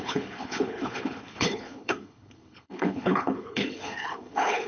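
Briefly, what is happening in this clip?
Metal spatula scraping and clinking against a cooking pan while stirring thick chickpea and potato curry, in bunches of strokes with a few short pauses.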